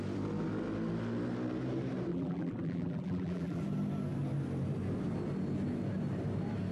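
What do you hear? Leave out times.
Small four-stroke mini ATV racing engines running hard around a concrete track, their pitch repeatedly rising and falling as they rev up through gears and ease off.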